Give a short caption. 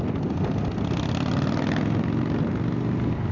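Wind rumbling on the camcorder microphone.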